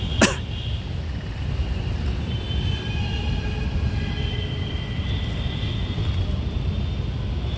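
Outdoor background noise: a steady low rumble with faint high tones drifting over it, and one sharp click about half a second in.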